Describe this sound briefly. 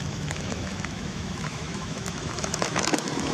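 Steady low mechanical hum over outdoor background noise.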